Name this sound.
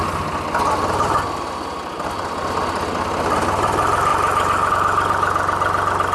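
tractor engine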